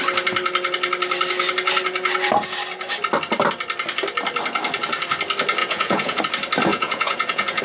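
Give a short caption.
A small motor running with a fast, even ticking throughout. A few sharp knocks and taps from handling the queen cage and the glass lid of a polystyrene box come over it.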